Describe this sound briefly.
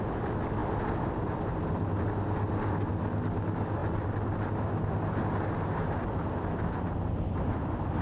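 Motorcycle engine running steadily at cruising speed on the move, its pitch drifting a little up and down, with wind rushing over the microphone.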